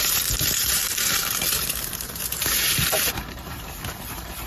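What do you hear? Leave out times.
Stovetop cooking of instant noodles in a pot: scattered clicks and rustling.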